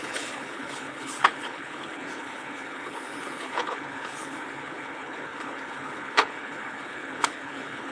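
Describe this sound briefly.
Scattered small clicks and taps of hard plastic parts being handled as a circuit board is seated back in a small plastic instrument case and the case is pressed shut, over a steady background hiss.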